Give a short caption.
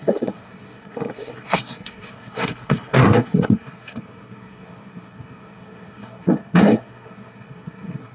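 Cardboard shipping box being opened and its shrink-wrapped card boxes handled: irregular scrapes, rustles and knocks.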